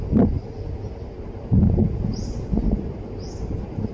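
Low dull thumps, one about half a second in and a heavier pair near the middle, over a steady low rumble. A bird chirps briefly several times, about once a second.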